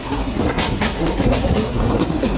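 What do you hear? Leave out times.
Kanchanjunga Express passenger coach running on the rails: a steady rumble of wheels on track, with irregular clicks as the wheels cross rail joints.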